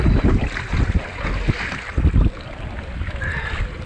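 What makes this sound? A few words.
wind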